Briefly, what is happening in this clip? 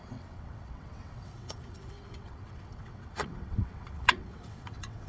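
Hand tools clicking and clinking on metal drum brake hardware as the shoes' springs and parts are worked loose.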